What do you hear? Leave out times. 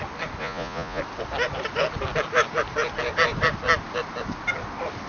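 A flock of white domestic geese honking and gabbling, with many short calls overlapping, now and then one louder honk.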